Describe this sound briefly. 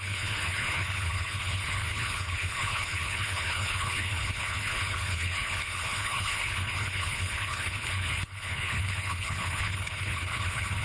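Steady roar of a street luge's urethane wheels rolling over asphalt at racing speed, mixed with wind rushing past.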